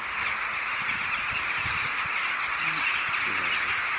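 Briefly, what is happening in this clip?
A huge flock of rooks cawing all at once, a dense continuous din as thousands gather to roost at dusk.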